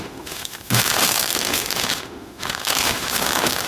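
Plastic packaging crinkling as it is handled, in two spells of about a second each with a short pause between.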